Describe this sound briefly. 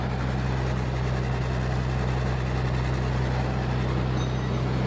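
Bus engine running steadily through a newly built exhaust that exits under the floor beside a rear wheel, a constant low engine note with no revving.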